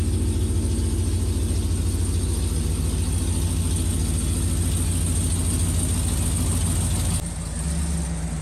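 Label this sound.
truck engine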